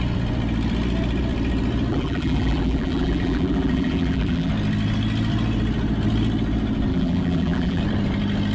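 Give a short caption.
Fishing bangka's diesel engine running steadily at a constant speed.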